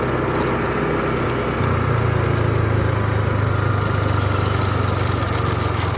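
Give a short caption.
Motor scooter's engine running steadily while being ridden, with wind and road noise over the microphone.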